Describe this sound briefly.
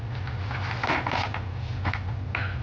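A cardboard perfume box with a clear plastic window being handled.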